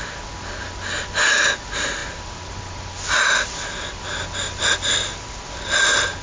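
A woman's sharp gasping breaths, three stronger ones about two seconds apart with softer breaths and two quick sniff-like catches between: the hitching breaths of a sneeze building up.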